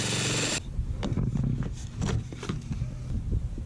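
Ryobi cordless drill with a 2-inch hole saw cutting into a boat's casting deck, loud, stopping suddenly about a second in. After it come a series of light clicks and knocks as a plastic flush-mount rod holder is handled and set into the cut hole.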